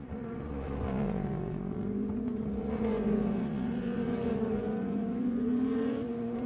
British Superbikes 2005 ... Superbikes(contd) ... Cadwell Park ... one point stereo mic to minidisk ...
East Midlands, England, United Kingdom, 27 August 2005